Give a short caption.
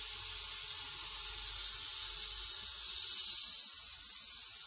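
Water-cooled bit of a vertical glass-drilling machine grinding into a sheet of glass.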